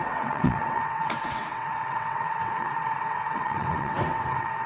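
Clinks and knocks of kitchen items being handled and put away, the loudest a sharp ringing metallic clink about a second in, with smaller knocks near the middle and end. Underneath is a steady whine from a Thermomix motor running at speed 2.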